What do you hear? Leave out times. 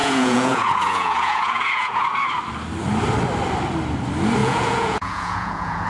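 Rally cars driven hard one after another through a tight tarmac corner: engines revving up and down as the drivers lift and accelerate, with tyres squealing. The sound cuts abruptly several times as it switches from one car's run to the next.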